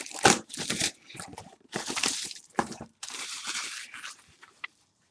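Plastic packaging crinkling and rustling in the hands, in a string of uneven bursts that stop about four and a half seconds in.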